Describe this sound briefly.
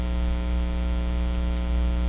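Steady electrical mains hum: a low buzz with a stack of evenly spaced overtones, unchanging throughout.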